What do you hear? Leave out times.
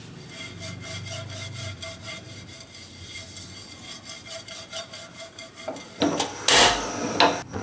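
Wire whisk beating pancake batter in a wooden bowl, with scraping and light clinks of the wires against the bowl.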